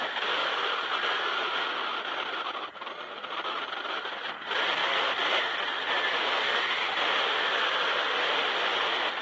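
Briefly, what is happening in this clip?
Wind rushing over the microphone of a camera carried on a paraglider in flight: a steady rushing noise with a few brief dips.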